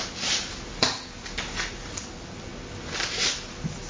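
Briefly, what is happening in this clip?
Short rustles, taps and scrapes of handling a paperback book and a marker pen.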